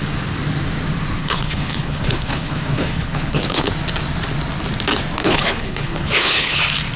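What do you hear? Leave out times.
Hands working clear paint protection film onto a car's side mirror cap: a few short rustles and taps.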